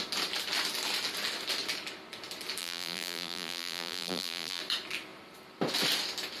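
Clear plastic bag wrapped around a telescope tube being handled and pulled open, crinkling and crackling irregularly, with a few sharper, louder rustles about four and five and a half seconds in.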